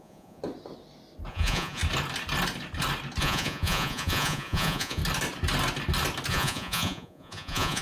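Wilesco D16el model steam engine turned over by hand at the flywheel: one click, then from about a second and a half in a fast, continuous run of rattling mechanical clicks from the crank and cylinder. The engine is freshly oiled and cold, not under steam.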